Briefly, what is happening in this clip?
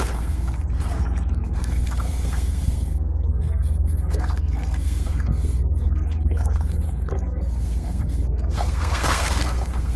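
Lake water splashing and sloshing close to the microphone as a swimmer moves through it.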